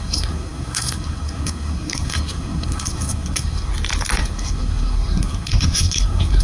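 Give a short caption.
Cast pieces being popped out of flexible silicone molds by hand: soft, scattered clicks, crackles and peeling sounds as the silicone is bent back and releases, with low rumbles from handling the molds.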